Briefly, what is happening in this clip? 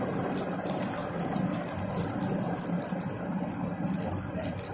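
Small clear plastic seed packet crinkling and clicking as fingers handle it and pick out seeds, in irregular little crackles over a steady background hum.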